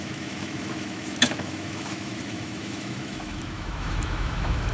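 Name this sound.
room tone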